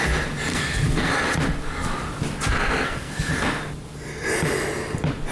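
A man sobbing without words: ragged gasping breaths, snorts and sniffs, with a quieter spell about three and a half seconds in.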